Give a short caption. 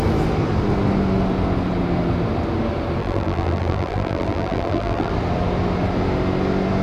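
BMW E92 M3's naturally aspirated 4.0-litre V8, heard from inside the cabin while driving, its pitch rising and falling several times as the car accelerates and eases off, over steady road and tyre noise.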